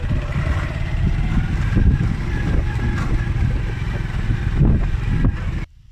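Wind buffeting the microphone in open country: a heavy, gusty low rumble that cuts off suddenly about five and a half seconds in, leaving a much quieter background.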